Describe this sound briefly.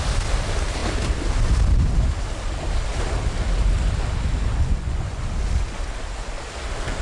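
Rough inlet surf and breaking waves under heavy wind rumbling on the microphone.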